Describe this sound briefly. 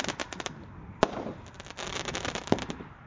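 Brothers Pyrotechnics 'Badge of Honor' 500-gram multi-shot fireworks cake firing.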